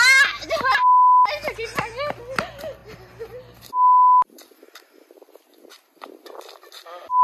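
A steady 1 kHz bleep tone, the kind used with TV colour bars, edited in three times. Each bleep lasts about half a second and they come about three seconds apart. A child's high yell and chatter fill the gaps between them.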